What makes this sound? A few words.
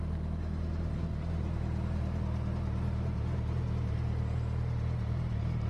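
motorcycle engine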